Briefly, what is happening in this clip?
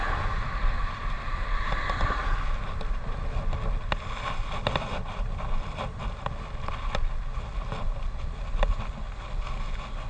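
Wind noise and road rumble on the handlebar camera of a road bicycle riding along a road, with scattered small clicks and rattles from the bike.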